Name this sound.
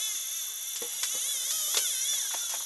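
fishing reel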